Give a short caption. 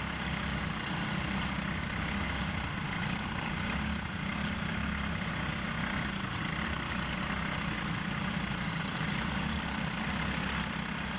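Briggs & Stratton Animal single-cylinder four-stroke kart engine running under way, heard from on board the kart.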